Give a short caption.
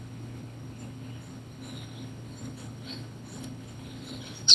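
Pet finches, orange-cheeked waxbills and a society finch, calling in a cage: four sharp, short chirps stand out, with fainter high twittering between them. A steady low hum runs underneath.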